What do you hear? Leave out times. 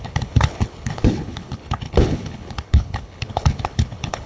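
Fireworks going off: sharp irregular bangs.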